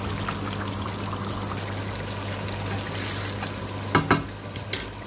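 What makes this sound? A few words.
frying food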